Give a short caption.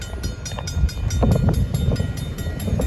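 Railroad grade-crossing warning bell ringing steadily while the flashing lights are active, which warns that a train is approaching.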